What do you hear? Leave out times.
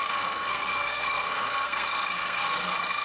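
Wood lathe running steadily while a skew chisel shears a spinning wooden pen blank, a continuous scraping hiss of cutting over the lathe's steady hum.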